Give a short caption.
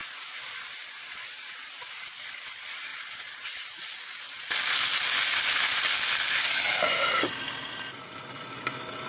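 Fish rolls sizzling in oil in a frying pan as they are turned with tongs.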